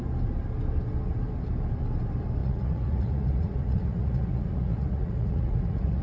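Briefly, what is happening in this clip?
Combine harvester running while cutting soybeans, a steady engine hum over a low rumble.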